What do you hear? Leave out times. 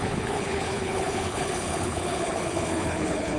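Metro train pulling in and slowing at the platform, with wheels running loudly on the rails. Over this noise a motor whine falls steadily in pitch as the train brakes.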